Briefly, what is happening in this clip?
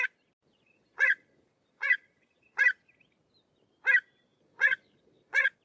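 Pied avocet calling.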